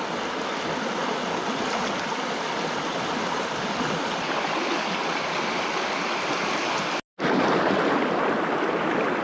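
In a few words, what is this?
stream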